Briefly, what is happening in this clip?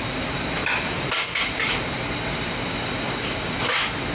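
Commercial kitchen line at work: a steady rushing noise from the exhaust hood and the loaded flat-top griddle, with scattered clinks and clanks of utensils, pans and plates.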